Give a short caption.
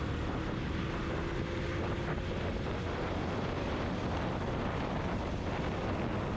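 Motorcycle engine running under way, with road and wind noise on a helmet-mounted camera.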